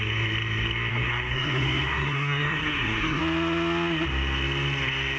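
Stock 160cc single-cylinder four-stroke pit bike engine under throttle, heard from an onboard camera; its pitch climbs steadily for about four seconds, then drops sharply and holds steadier as the bike carries on round the track.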